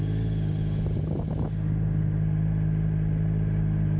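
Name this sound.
motorcycle engine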